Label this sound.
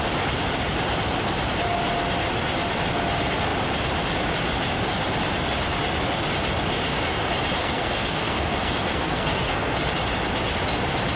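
freight train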